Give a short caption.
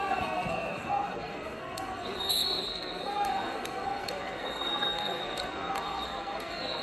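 Echoing voices and shouts in a gymnasium during a wrestling match, with scattered sharp knocks.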